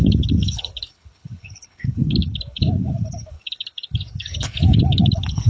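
Birds calling in the field: runs of rapid, high, short chirps with a few lower piping notes. Louder low rumbling bursts come and go three times over them.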